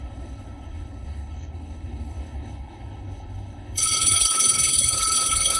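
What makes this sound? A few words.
level crossing bell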